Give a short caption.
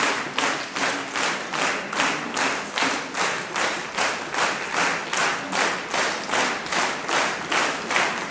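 A large concert audience applauding loudly.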